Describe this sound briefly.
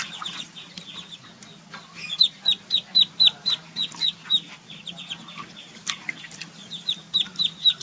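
Ducklings peeping.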